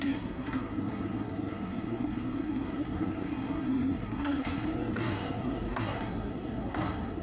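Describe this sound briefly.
Heavy meat cleaver chopping through a rack of lamb ribs into a wooden stump block.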